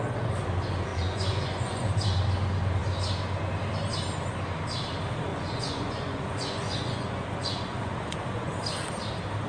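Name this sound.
chirping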